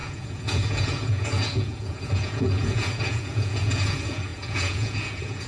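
Low, uneven rumbling with irregular knocks and clatter, from kitchen work.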